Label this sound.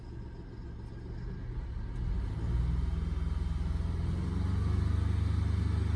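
vehicle engine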